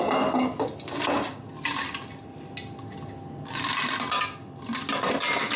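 Nespresso Vertuo coffee pods clattering and clinking against glass as they are tipped from one glass canister into another, in several short bursts of rattling.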